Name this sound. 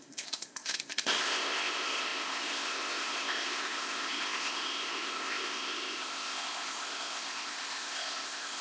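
robot vacuum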